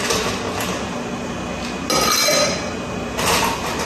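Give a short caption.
Ice cubes clattering in a copper ice bucket as they are picked out, and clinking into a rocks glass of bourbon, in several short bursts of clinks.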